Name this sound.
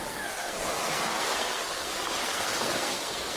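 waves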